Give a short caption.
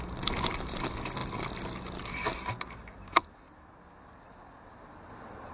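Motorcycle on the move.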